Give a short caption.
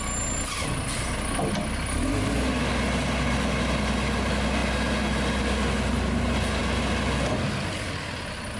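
WhiteGMC garbage truck with a Heil front-loader body, its engine running as it creeps along and stops at the cans. Air brakes hiss a few times.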